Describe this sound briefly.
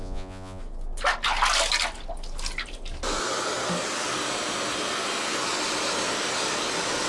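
Hands sloshing and splashing soapy water in a plastic basin while scrubbing a wet poodle, in several short bursts.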